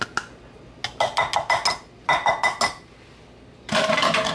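Kitchenware clinking: two quick runs of light, ringing clinks, like a utensil striking a dish, about a second in and again a little after two seconds, then a brief scraping sound near the end.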